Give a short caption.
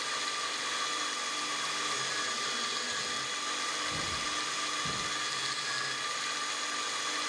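Belt grinder running with a heat-treated steel Bowie knife blade held against the belt at the contact wheel, giving a steady grinding whine.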